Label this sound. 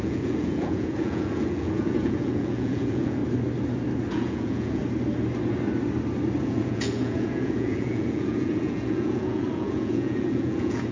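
supermarket ambience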